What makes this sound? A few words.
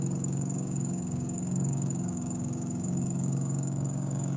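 alternator motor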